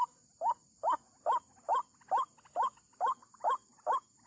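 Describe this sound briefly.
White-breasted waterhen calling.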